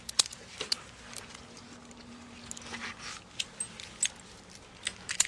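Metal chain dog collar clinking and jangling as a police dog's collar is handled and fastened, in a run of irregular sharp clicks. A louder scuffing noise comes near the end.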